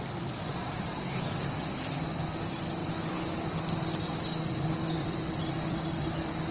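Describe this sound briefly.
A steady, high chorus of insects chirring in woodland, with a few short bird calls.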